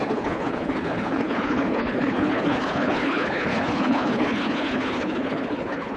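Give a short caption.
LMS Royal Scot class three-cylinder steam locomotive 46115 Scots Guardsman working hard up a steep gradient with a twelve-coach train, running loud and steady as it approaches and passes close by. The coaches follow, clattering over the rail joints.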